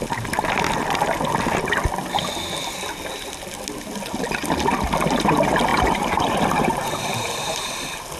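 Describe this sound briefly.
Scuba exhalation bubbles gurgling, heard underwater through a camera housing.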